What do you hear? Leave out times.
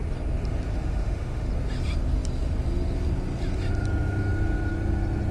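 Steady low rumble with a faint, even engine-like hum, as from a distant motor, and a few light clicks.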